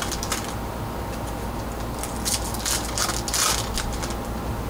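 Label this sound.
card pack wrapper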